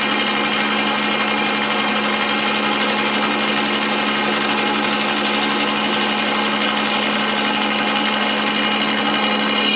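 Bridgeport milling machine running with a spiral end mill cutting 6061 aluminum: a steady hum with a dense cutting whir as the part is milled to length. The sound of the cut changes about nine seconds in.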